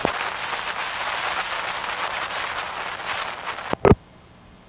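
Crackly hiss of an open, silent telephone line on an old recording: test number 9932 has tripped the ringing and answered with nothing but silence. A sharp click about four seconds in, then near silence.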